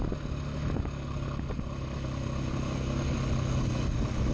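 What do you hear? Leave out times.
Off-road enduro motorcycle engine running hard, its pitch rising and falling as the throttle is opened and closed over the course.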